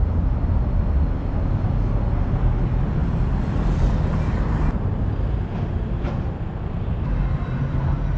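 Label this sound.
traffic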